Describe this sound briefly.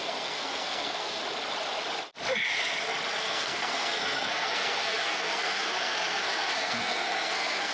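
Steady rushing of river water pouring over a low concrete weir.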